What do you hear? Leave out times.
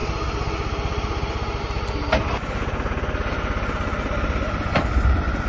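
Hydraulic olive-tree trunk shaker and the engine driving it.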